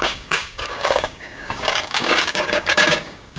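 Small plastic parts box of cotter pins being closed and handled: a few sharp clicks and light rattling, then a louder clatter near the end as it is set down and put away.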